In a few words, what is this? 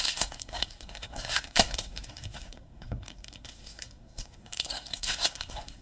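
card pack wrapper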